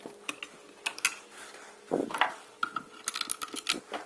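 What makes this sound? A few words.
drill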